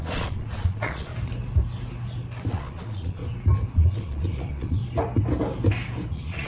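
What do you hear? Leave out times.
Hand screwdriver backing out the long screws from the pulse-section cover of a jet ski carburetor, with scattered small metallic clicks and scrapes of tool and parts over a steady low hum.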